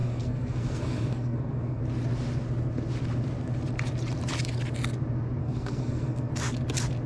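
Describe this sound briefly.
Nitrile-gloved hands handling metal multi-pin cannon plug connectors: scraping and rustling.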